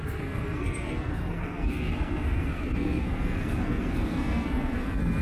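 Steady low rumble of passing vehicles, slowly growing louder.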